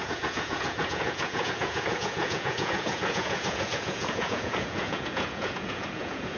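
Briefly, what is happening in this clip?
A steam-hauled train approaching, growing steadily louder.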